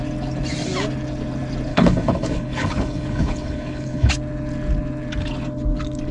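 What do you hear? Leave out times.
Gear knocking and clicking on the deck of a bass boat while a fish is being fought and netted, over a steady low hum.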